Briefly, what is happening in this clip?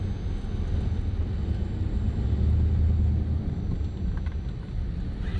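1953 Studebaker Commander's V8 engine and road noise heard from inside the cabin while driving, a low rumble that swells and eases as the car pulls along.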